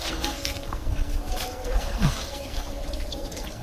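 Pond water splashing and dripping around a person wading and working a hand net on a stick frame, in a string of short splashes and drips.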